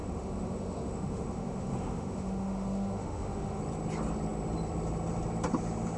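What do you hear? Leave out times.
Car engine and road noise heard inside the cabin through a dash camera's built-in microphone: a steady low drone whose pitch shifts slowly.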